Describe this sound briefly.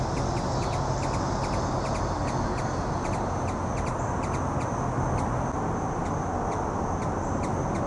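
Backyard insects chirping in a rapid, evenly pulsed rhythm with a high buzz.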